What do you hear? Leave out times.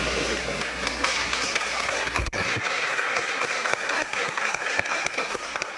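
Audience applauding steadily, a dense patter of clapping hands.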